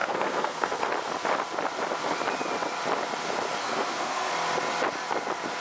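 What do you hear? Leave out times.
Motorboat engine running steadily at speed while towing, under the rush of its wake and spray, with wind buffeting the microphone.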